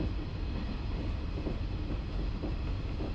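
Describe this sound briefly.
JNR 113 series electric multiple unit running at speed, heard from inside the cab end: a steady low rumble of wheels and running gear.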